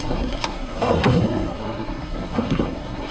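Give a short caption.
Wind buffeting the microphone and water lapping against a small aluminium boat (a tinny).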